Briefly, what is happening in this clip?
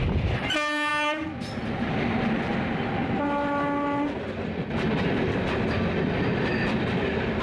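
Train running with a steady rail rumble and wheel clatter, and two short blasts of a locomotive horn.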